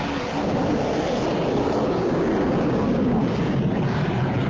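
Solid rocket booster of a Nirbhay cruise missile at launch: a loud, steady rushing roar as the missile climbs away.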